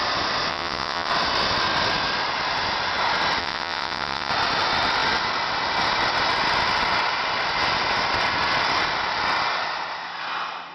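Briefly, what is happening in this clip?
Sandblaster nozzle running: a loud, steady hiss of compressed air and abrasive grit blasting paint off the locomotive's cab sheet.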